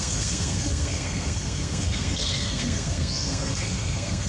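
A few short, high-pitched rising chirps, spaced about a second apart, over a steady low rumble.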